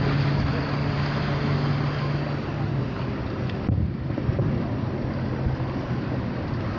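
Distant firework shells bursting: one sharp, loud bang about three and a half seconds in and a few fainter thuds around it, over a steady low hum of background noise.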